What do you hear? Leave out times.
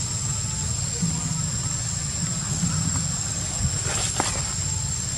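Outdoor ambience: a steady low rumble under a thin, steady high-pitched whine.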